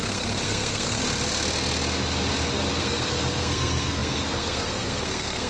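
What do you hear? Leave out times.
Scania OmniCity single-deck bus heard from inside the passenger saloon while under way: a steady low engine and drivetrain drone with road rumble. The engine note drops and rises as the bus changes speed.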